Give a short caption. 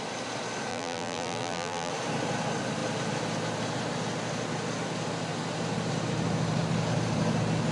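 The freshly rebuilt engine of a 1999 Chevrolet Silverado 1500 idling steadily, heard close up with the hood open.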